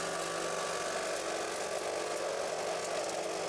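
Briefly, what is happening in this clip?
Electric drive motors and hydraulic pump of RC construction models, a gravel shaker screen and a Volvo L250G wheel loader, whining steadily.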